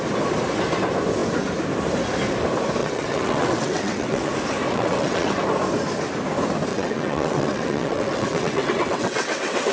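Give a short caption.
Freight train of covered grain hopper cars rolling past at speed: a steady rumble of steel wheels on rail, with the clickety-clack of the passing wheels.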